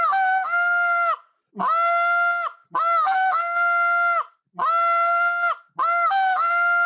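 Short reed goose call blown in five long moans, alternating a steady moan with one that breaks briefly up in pitch and back down: the siren drill for learning the goose's moan, and the air pressure and jaw movement behind it.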